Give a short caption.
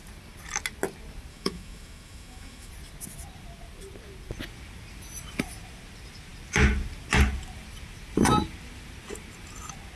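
Hand tools working on a tractor's front wheel hub.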